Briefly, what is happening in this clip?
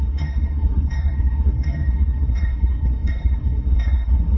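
CSX freight train's diesel locomotives approaching, their low engine rumble growing steadily louder.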